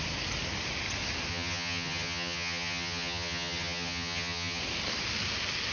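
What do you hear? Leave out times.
Steady hiss of water.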